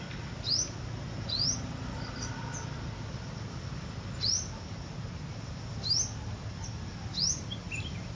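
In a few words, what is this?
birds and insects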